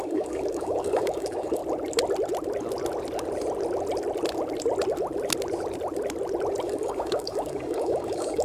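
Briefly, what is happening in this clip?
Steady bubbling, water-like background noise, a dense, even patter of fine crackles kept to a narrow middle band without change.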